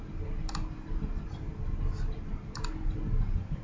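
A few sharp computer mouse clicks: one about a second in and a quick double click near three seconds, over a low steady background rumble.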